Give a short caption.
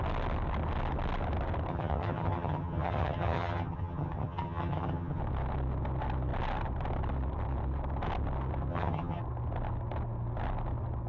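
Motorcycle riding at steady road speed: a constant, loud engine drone mixed with heavy wind rush on the microphone.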